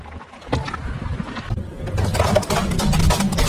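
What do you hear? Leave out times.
A car tyre rolling over and crushing plastic objects: a long run of sharp cracks and crackles as plastic gives way under the wheel. A dip follows.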